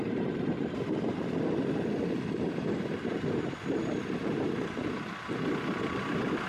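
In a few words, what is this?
tractor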